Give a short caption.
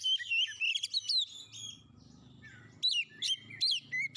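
Oriental magpie-robin singing loudly and continuously.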